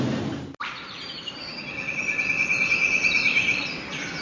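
A high, rapid chirping trill, bird-like, swelling about two seconds in and fading near the end.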